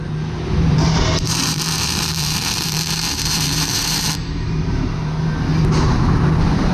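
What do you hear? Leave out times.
A steady low machine hum of a steel fabrication shop.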